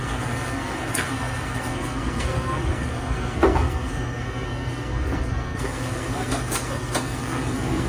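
Steady low hum of the standing Eizan Electric Railway "Hiei" train, with a knock about three and a half seconds in and a louder knock near the end as its front passenger door slides shut.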